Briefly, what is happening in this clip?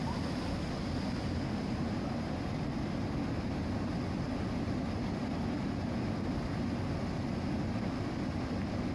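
Water spilling over a low concrete dam and rushing down through whitewater rapids, a loud, steady, unbroken rush.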